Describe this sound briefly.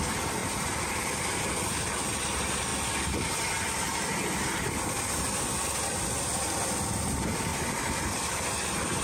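A boat's engine running steadily, heard from the open deck, with uneven wind noise on the microphone.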